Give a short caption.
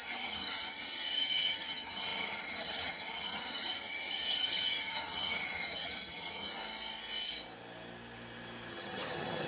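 Delta bench grinder's stone wheel grinding the edge of a steel commercial mower blade.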